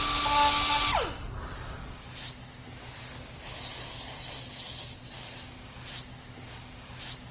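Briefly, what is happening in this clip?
Nitrogen hot-gas plastic welder blowing.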